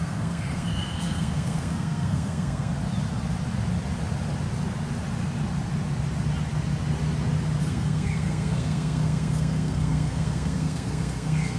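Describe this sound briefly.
Steady low motor hum, like an engine running nearby, with a few short high chirps over it.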